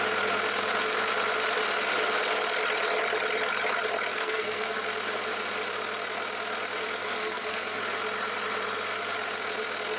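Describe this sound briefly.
Milling machine spindle running, with a twist drill boring a hole into a wooden block. The sound starts and stops abruptly.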